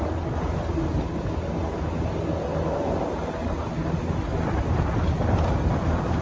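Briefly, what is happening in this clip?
Outboard jet motor pushing a jet sled through shallow river water: a steady engine hum under the rush of water and spray along the hull.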